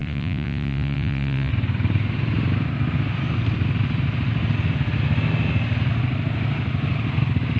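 Motorcycle engine running in a low gear as the bike is ridden slowly through deep mud, growing a little louder over the first couple of seconds as it comes closer.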